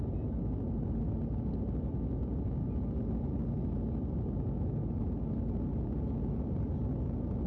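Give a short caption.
Steady jet airliner cabin noise in flight: the engines and airflow make an even, loud rush heard from inside the cabin at a window seat, with a low steady hum beneath it.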